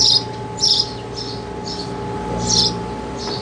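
A bird chirping repeatedly in short, high chirps, about one every half second, over a steady hum.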